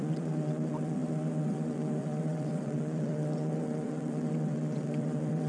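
Electric trolling motor running steadily, a constant hum with a few held tones over it.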